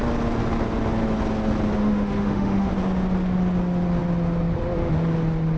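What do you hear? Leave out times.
Suzuki Hayabusa's inline-four engine pulling hard.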